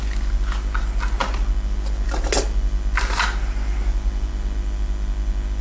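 A few short clicks and rustles of hands handling a smartphone in the first three and a half seconds, the loudest two about a second apart, over a steady low hum.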